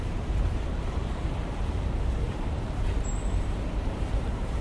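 Steady low rumble of street ambience, with wind buffeting the microphone as it moves along the road. A short, faint high beep sounds about three seconds in.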